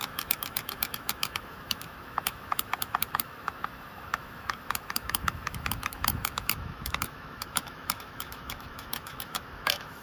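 Rapid, irregular sharp clicks, several a second, over a faint low rumble that swells about five seconds in and fades two seconds later.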